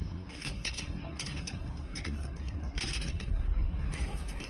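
Scattered light clicks and taps of a small plastic toy tractor being handled and knocked on a tiled floor, over a low rumble.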